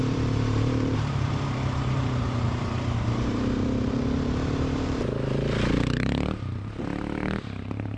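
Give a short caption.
Husqvarna 701 Enduro's single-cylinder four-stroke engine running under load as the bike is ridden on a rough dirt track, its revs rising and falling with the throttle and gear changes.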